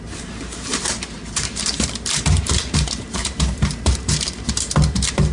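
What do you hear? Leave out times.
Hands patting and pressing play-dough onto a foil-covered baking tray: a quick, irregular run of light taps and dull knocks with crinkles of aluminium foil.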